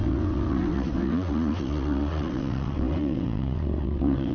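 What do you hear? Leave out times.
Off-road dirt bike engine revving up and down without a break as it is ridden hard through a trail, with scattered knocks and clatter from the bike over rough ground.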